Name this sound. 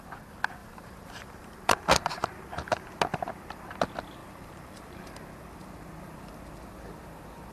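handling noise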